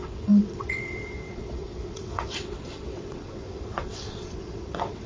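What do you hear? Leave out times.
Knife slicing raw chicken breast on a plastic cutting board, with the meat handled between cuts: scattered short knocks and scrapes.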